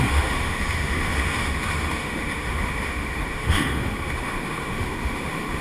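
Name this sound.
river rapids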